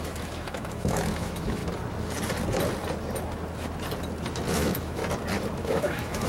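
Zipper of a clear vinyl boat-enclosure window panel being pulled along the frame in several short, rasping pulls, with the stiff vinyl panel rustling as it is fitted back into place.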